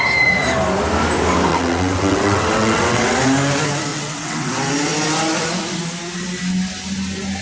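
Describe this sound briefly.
Racing kart engines screaming past, their pitch rising again and again as the karts accelerate out of a bend.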